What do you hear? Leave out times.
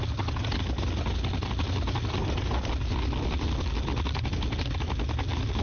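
Steady low outdoor rumble with a faint hiss, with no distinct events.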